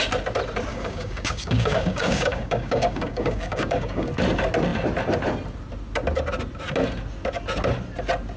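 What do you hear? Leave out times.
Irregular clicks, taps and light knocks of hands handling cut plastic bottles and wire mesh on a wooden trap box.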